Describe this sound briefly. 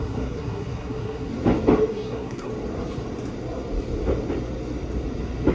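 JR Central 373-series electric train running along the line, heard from inside the passenger car.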